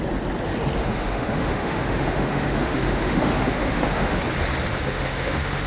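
A car's tyres ploughing through shallow muddy floodwater: a steady rushing splash of spray, with the engine's low hum underneath.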